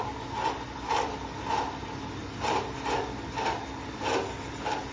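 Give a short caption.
Lathe parting tool cutting into a turning gunmetal bar, parting off a bush.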